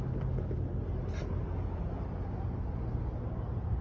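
Steady low rumble and hum of an Amtrak Pacific Surfliner passenger train right beside the platform, with a short hiss about a second in.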